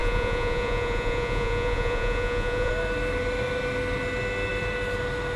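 Cockpit noise of an MD 530F helicopter descending in autorotation: a constant rushing of rotor and air under a steady high whine, which sags slightly in pitch near the end.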